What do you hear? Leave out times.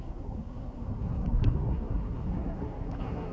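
Wind buffeting the microphone of a camera riding on a high-altitude balloon flight: a low rumble that swells and eases several times, with a few faint ticks.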